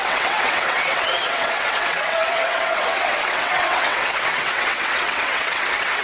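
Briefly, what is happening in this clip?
Audience applauding a comedian's punchline: steady clapping from a large seated crowd.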